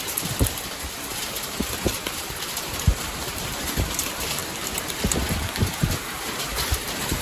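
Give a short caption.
Heavy rain pouring steadily, with scattered short low thumps through it.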